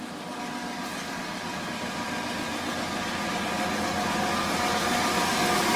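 Canadian Pacific diesel locomotive at the head of a grain train approaching, its engine drone growing steadily louder.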